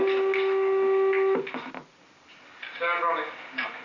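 A steady tone held at one pitch for about a second and a half, then cut off abruptly.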